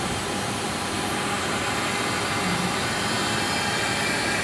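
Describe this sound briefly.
LPKF ProtoMat S62 circuit-board milling machine running steadily: a rush of air with a whine over it, which builds just as it begins.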